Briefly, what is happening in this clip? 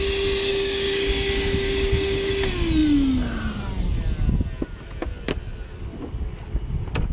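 Portable wet/dry shop vacuum running with a steady whine.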